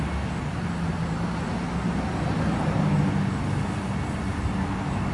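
Steady low engine drone from a motor vehicle, swelling a little about three seconds in.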